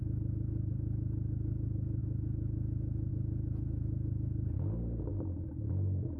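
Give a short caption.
Dodge Neon SRT-4's turbocharged 2.4-litre four-cylinder heard at the tailpipe through the stock exhaust, with the electric exhaust cutout closed. It idles steadily.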